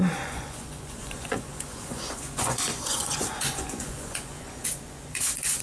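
Scattered light clicks and taps of makeup tools and containers being handled while an eyeshadow brush is wetted: a handful of sharp ticks, the loudest a little under three seconds in, and a quick run of them near the end.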